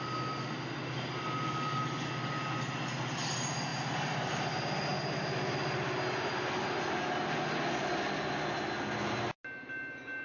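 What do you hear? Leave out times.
Metra commuter train of bilevel gallery cars rolling past at a grade crossing.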